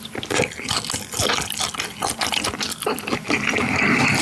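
Close-miked wet chewing of a mouthful of raw beef dipped in seasoning sauce: a run of soft, irregular sticky smacks and squishes.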